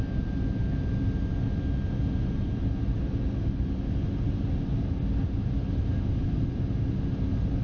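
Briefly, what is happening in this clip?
Steady in-flight cabin noise of a Boeing 737-800: a low, even roar of the CFM56 engines and rushing air, with a faint steady high whine over it.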